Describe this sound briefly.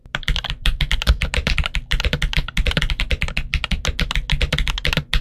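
Typing on a Drop CSTM65 mechanical keyboard with Gateron Milky Yellow Pro linear switches and Cherry DS ABS keycaps.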